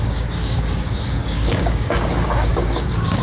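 Mud-caked snail shells clicking lightly against each other, a few sharp clicks, as they are handled into a mesh bag. Faint bird chirps in the background.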